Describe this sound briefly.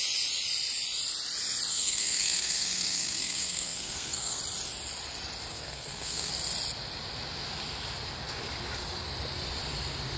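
Water hissing out of a spray nozzle.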